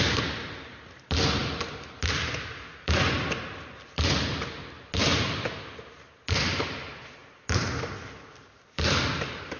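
A basketball bouncing slowly on a hard floor, nine sharp bounces about a second apart, each echoing and fading for about a second.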